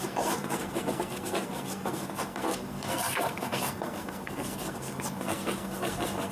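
Chalk writing on a chalkboard: a run of short, irregular scratching and tapping strokes as the words are written.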